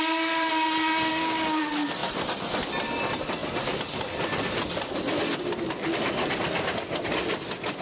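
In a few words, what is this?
steam train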